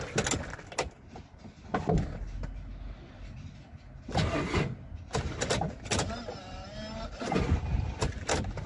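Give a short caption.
Irregular clicks, knocks and rustling as someone climbs into a van's cab.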